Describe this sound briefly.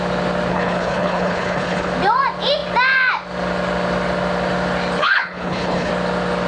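A steady low hum of running aquarium equipment.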